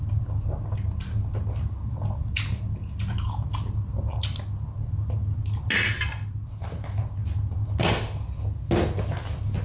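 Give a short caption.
Close-up chewing of spicy instant noodles and fried egg, with scattered small clicks and a few louder sharp knocks.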